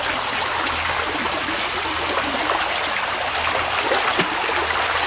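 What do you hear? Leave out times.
Shallow stream flowing and trickling over rocks, a steady babbling.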